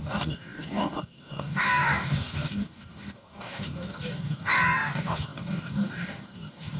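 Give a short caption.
Dry cement block crumbled and rubbed between the hands into loose powder.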